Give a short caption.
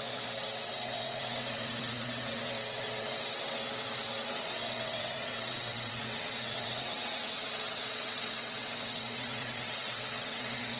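Bosch GET 75-150 eccentric sander running steadily as it sands a pine board, its dust-extraction hose drawing air, giving a constant motor hum with a high whine.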